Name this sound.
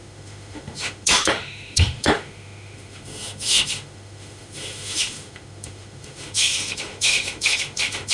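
knife peeling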